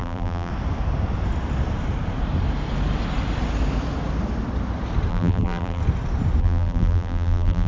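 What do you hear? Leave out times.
Road traffic at a signalled junction: car engines and tyre noise passing.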